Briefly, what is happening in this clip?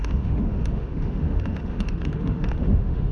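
Wind buffeting the microphone on a moving ride: a steady low rumble with many small clicks and rattles throughout.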